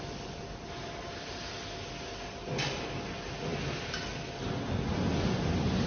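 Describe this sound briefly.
HSG TL660S heavy-duty tube laser cutting machine running, its chucks turning a large metal pipe as it cuts: a steady low mechanical rumble broken by a handful of sharp clicks.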